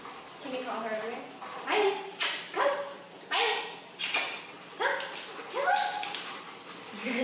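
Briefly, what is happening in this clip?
A dog barking in short bursts.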